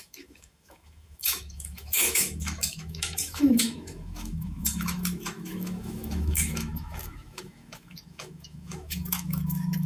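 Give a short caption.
Close-miked eating of fufu and afang soup: wet chewing with many sharp mouth clicks and lip smacks.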